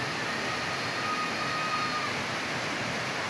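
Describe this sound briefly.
Waterfall pouring into a rocky plunge pool.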